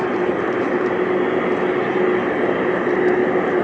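Jet airliner engines running: a steady, unchanging rushing noise with a constant hum at one pitch underneath.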